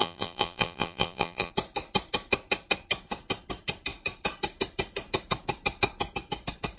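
Hammer rapidly tapping a seized stud out of a tractor's clutch pulley: about six evenly paced metal-on-metal strikes a second, each with a short ring.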